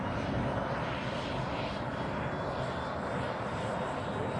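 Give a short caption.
MiG-17F's Klimov VK-1F turbojet running at taxi power: a steady jet roar with a high turbine whine that climbs slowly in pitch.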